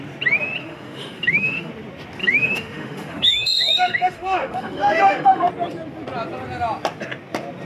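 Short rising whistled chirps, about one a second, then a shrill whistle blast a little before halfway, followed by loud shouting over crowd noise at a kabaddi match. The blast comes as the raid ends and points are scored.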